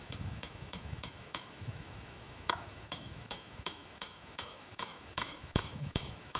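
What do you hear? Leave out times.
A hammer driving metal nails into a wooden crossbar.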